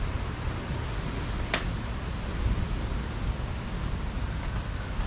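Steady rush of wind over the microphone of a camera riding along on a bicycle, with one sharp click about one and a half seconds in.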